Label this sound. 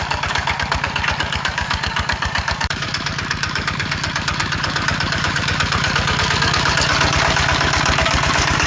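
tractor engine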